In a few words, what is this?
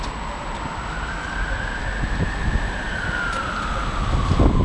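siren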